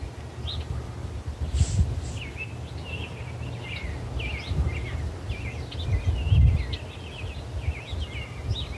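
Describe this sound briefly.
Songbirds chirping, many short calls all through, under low rumbling gusts of wind on the microphone.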